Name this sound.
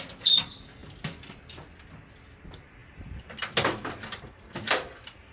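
clatter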